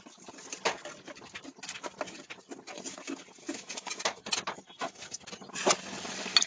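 Mysore bajji batter balls deep-frying in hot oil, sizzling with irregular crackles and pops.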